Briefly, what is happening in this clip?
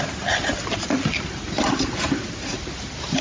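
A cat rummaging in a cardboard box, its paws and a toy faintly scraping and rustling against the cardboard, with a few short knocks.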